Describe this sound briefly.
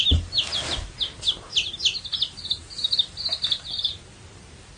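Day-old chicken chicks peeping.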